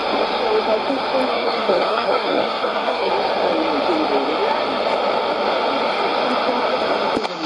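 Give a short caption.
Shortwave AM broadcast speech from a Sony ICF-2001D receiver's speaker, the voice muddied by steady hiss and noise.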